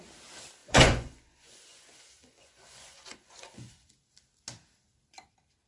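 A door shutting with a heavy thud about half a second in, followed by a few faint clicks and knocks.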